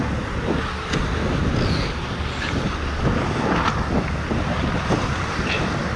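Wind buffeting the microphone over the rush of water along the hulls of a Tornado racing catamaran sailing at speed, with brief splashes.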